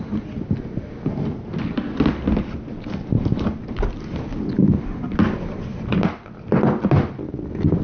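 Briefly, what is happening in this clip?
Cardboard shipping box being opened by hand: packing tape slit and pulled off and stiff cardboard flaps bent back, irregular crackling and rustling with several sharp louder crinkles and knocks.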